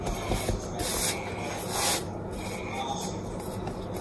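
Hands shaping soft yeast bread dough on a metal baking tray: soft rubbing and brushing with a few short swishes, and a sharp tap right at the start.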